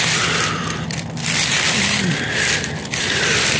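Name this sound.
leaves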